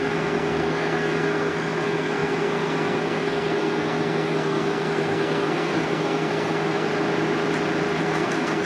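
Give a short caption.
TYM T25 compact tractor's diesel engine running steadily at a constant speed, with an even, unchanging tone.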